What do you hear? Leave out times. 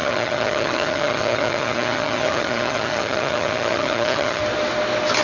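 Steady machine hum with one constant tone, under a person biting and chewing a chicken sandwich.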